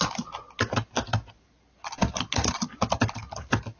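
Typing on a computer keyboard: a run of separate keystrokes, a short pause a little before the middle, then a quicker run. It is the sound of backspacing over a typo and typing the sentence on.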